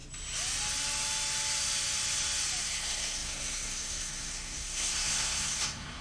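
Small electric drill running for about four seconds, its pitch dipping partway through as it bites, then a second short burst: drilling holes in a plastic part.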